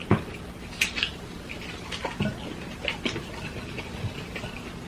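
Close eating sounds: chewing of breaded pork cutlet and rice, with a few short clicks and taps of a spoon and chopsticks against the bowls.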